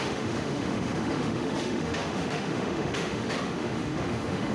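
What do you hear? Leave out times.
NYC subway work train of retired R32 and R42 cars hauling garbage flatcars, rolling past on elevated track: a steady rumble of steel wheels on rail, with many irregular clicks and clanks as the wheels cross rail joints.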